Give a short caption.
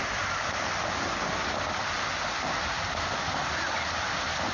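Park fountain splashing steadily into its pond, a tall central jet and several small bubbler jets making a constant rushing hiss of falling water.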